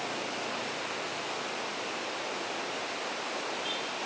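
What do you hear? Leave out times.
Steady, even hiss.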